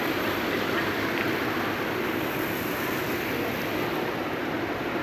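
Steady background din of a large indoor shopping mall: an even noise with no distinct events.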